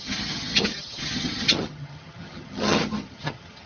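CNC fiber laser cutter working on 11-gauge steel square tubing: a steady hiss with motor whirs and sharp clicks as the cutting head moves from hole to hole. The hiss cuts off suddenly about two seconds in, followed by one brief louder whir and a click.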